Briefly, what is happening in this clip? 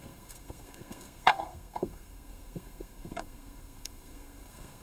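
Scattered clicks and knocks as a screwdriver and fingers work at the top of a car's in-tank fuel pump module and its connectors.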